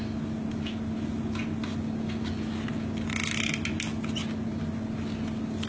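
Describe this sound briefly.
Small clicks and taps of magnets being set into hot-glued metal beer caps.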